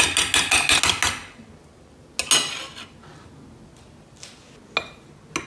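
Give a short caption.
Egg whites being beaten with a metal spoon in a bowl.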